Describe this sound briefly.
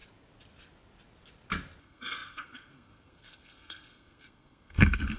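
Mostly quiet.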